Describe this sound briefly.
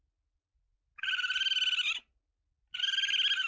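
Recorded calls of an Asian palm civet (musang pandan), played as a hunting lure.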